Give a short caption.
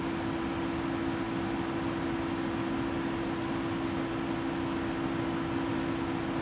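Steady machine hum and hiss, like a fan or ventilation running, with a constant low droning tone that does not change.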